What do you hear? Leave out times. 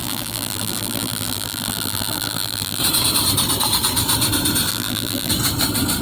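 Large-scale garden-railway model train running along outdoor track: a steady mechanical rattle of wheels and running gear.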